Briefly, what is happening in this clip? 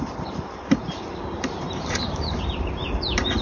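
Scattered clicks and knocks of gloved hands and tools on parts in a car's engine bay, as wiring and the battery-box fittings are worked loose. The knocks come singly.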